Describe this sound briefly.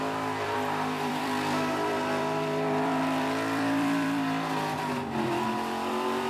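Holden HK Premier's engine held at high revs in a burnout, its rear tyres spinning and smoking with a steady hiss.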